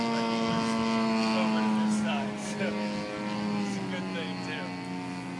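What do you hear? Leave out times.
Gas engine and propeller of a radio-controlled Pitts Special model aerobatic plane droning in flight.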